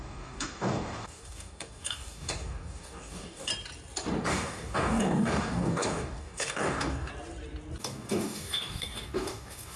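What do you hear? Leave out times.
Irregular metallic clinks and knocks of metal parts being handled and tapped.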